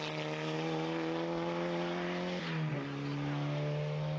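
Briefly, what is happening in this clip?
A rally car's engine running hard as the car approaches and passes close by, holding a steady high note.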